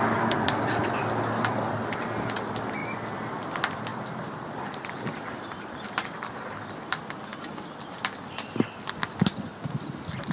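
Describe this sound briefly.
Australian king-parrots pecking and cracking seed on a wooden railing: a run of sharp, irregular clicks and taps from beaks on seed husks and wood.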